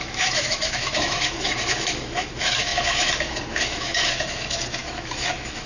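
Folded paper entry slips rattling inside a cup as it is shaken: a faint, irregular run of light rattles that thins out near the end.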